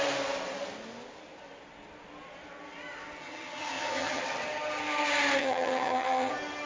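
Racing snowmobile engines at high revs as the sleds pass on the track. One goes by at the start, the sound dies down, then builds again to a loud pass about six seconds in, its pitch dropping as it goes by.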